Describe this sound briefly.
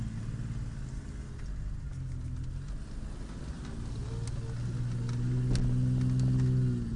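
Ford Explorer engine heard from inside the cab, pulling slowly over a rough, muddy off-road track.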